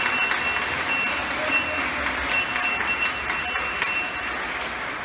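Dense crowd noise, many voices at once, with scattered sharp clicks and knocks running through it.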